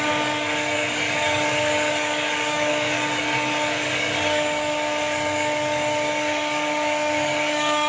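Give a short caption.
CNC router spindle whining steadily as its bit carves into a wooden panel, with the rasp of the cut over the whine.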